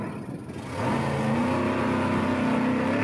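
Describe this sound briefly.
Bigfoot monster truck's engine revving hard, its pitch rising and falling again and again as the throttle is opened and lifted, with brief lulls between bursts.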